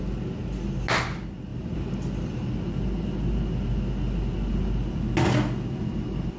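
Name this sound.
spice jar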